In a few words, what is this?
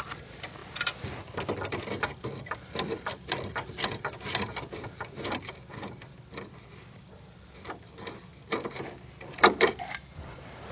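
hand tools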